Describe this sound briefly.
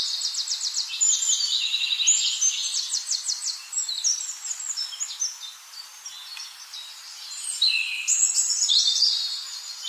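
Songbirds singing: high chirps and rapid trills in bursts.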